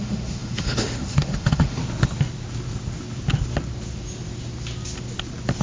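Room tone of a function hall: a steady low hum with scattered light clicks and knocks.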